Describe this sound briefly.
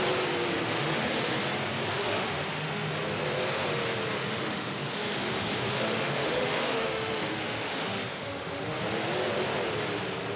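Several full-size demolition derby pickup trucks' engines running and revving together, their pitch rising and falling, in a loud, continuous din.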